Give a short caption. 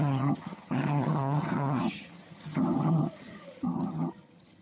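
Puggle play-growling at a plush toy, a gremlin-like grumbling voice in about five short bouts that waver in pitch.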